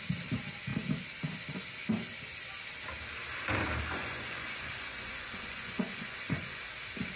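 Msemen flatbread frying in a hot pan, a steady sizzle. It grows a little louder about three and a half seconds in as another square of dough goes into the pan, with several soft knocks and pats as dough is handled.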